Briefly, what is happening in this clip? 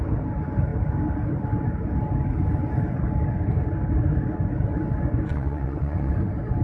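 Jet airliner cabin noise during the descent: a steady low rumble of engines and airflow, with a thin steady tone above it.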